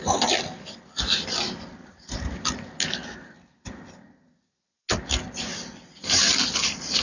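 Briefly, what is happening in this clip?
Irregular scraping and rustling of objects being handled on a workbench, in uneven bursts with short breaks.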